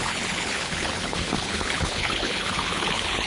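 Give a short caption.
Water running and splashing into a swimming pool: a dense, even rush with scattered small splashes.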